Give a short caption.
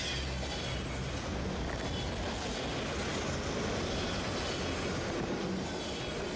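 Freight train of autorack cars rolling past at speed close by.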